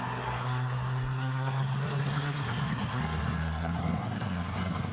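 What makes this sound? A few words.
truck engine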